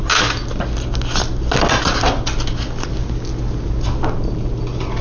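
Oracle cards being handled and shuffled: intermittent rustles and clicks with light jingling clinks, loudest about two seconds in.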